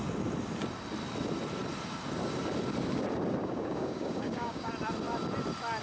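Steady low rumbling noise, with faint voices starting near the end.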